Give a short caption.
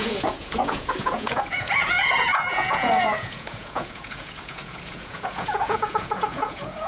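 A flock of chickens clucking and calling as they feed, in two spells of calls.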